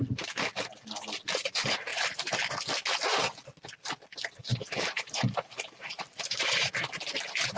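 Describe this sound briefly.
Foil trading-card pack wrappers crinkling and being torn open, with the cards inside handled, in faint irregular rustles.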